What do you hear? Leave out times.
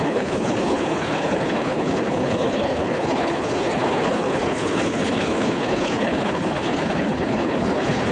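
Freight train cars (tank cars, a covered hopper and boxcars) rolling past: a steady, loud noise of steel wheels running on the rails.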